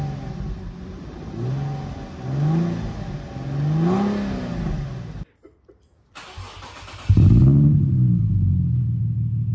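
An Infiniti G37's 3.7-litre V6 blipped four times through its previous exhaust, each rev rising and falling. After a brief silence the same engine, now fitted with an ISR single-exit exhaust with resonator, is revved once and settles into a steady idle, clearly louder than the first part.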